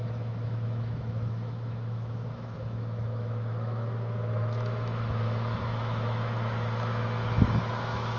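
Tractor diesel engine running at a steady pitch as it tows a Pöttinger silage wagon across the field. A few low thumps come in the last two seconds, the loudest right at the end.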